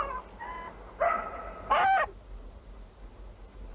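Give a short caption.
Domestic chickens calling.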